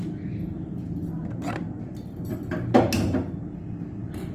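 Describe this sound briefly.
Tap water running into an aluminium pressure cooker as dal is washed and filled for cooking, with metal clatter and knocks as the pot is handled.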